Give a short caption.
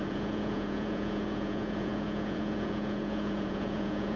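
Large Perkins diesel generator engine running steadily with a strong, even hum.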